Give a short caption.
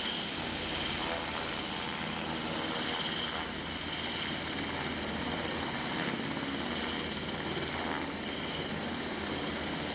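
Army Black Hawk helicopter hovering low overhead, its rotor and turbine making a loud, steady drone.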